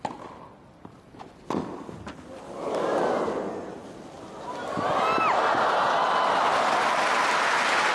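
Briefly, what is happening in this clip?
A tennis rally on a grass court.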